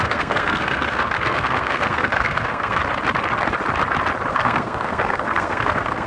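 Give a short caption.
Mumbai suburban local electric train running, a steady rushing noise of the moving train with wind on the microphone.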